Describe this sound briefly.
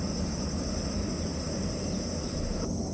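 Insects in a steady high-pitched drone over the low, even rumble of a jet airliner's engines at taxi.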